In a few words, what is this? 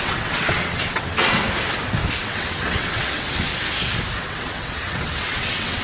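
hiss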